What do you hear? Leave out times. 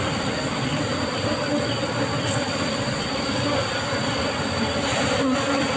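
Asian honey bees (Apis cerana) buzzing steadily in a swarm as their wild colony's combs are pulled out of the rock nest.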